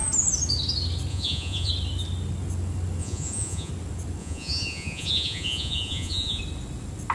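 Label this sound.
woodpecker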